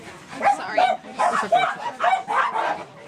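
Small dogs yapping in quick, short, high-pitched barks, about three a second, starting after a brief lull about half a second in.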